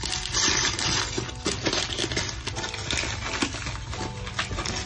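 Packaging rustling and crinkling as it is handled, in irregular bursts with small taps.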